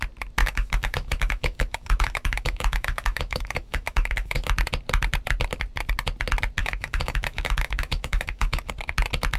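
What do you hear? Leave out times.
Fast, continuous typing on a GAS67 mechanical keyboard with Gazzew U4T tactile switches and MG White SA-profile ABS keycaps, modded with an IXPE sheet and polyfill stuffing for a thocky, crunchy sound.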